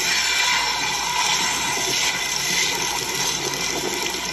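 Water running steadily, starting suddenly about as the sound begins, a continuous splashing rush.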